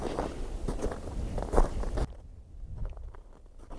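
Footsteps of hiking boots on a mountain trail: a noisier stretch of steps, then, after about two seconds, a sudden drop to quieter, softer steps in snow.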